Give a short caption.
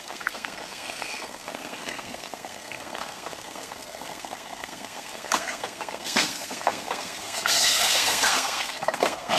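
Food sizzling in a pan or pot while a utensil stirs and clinks against it.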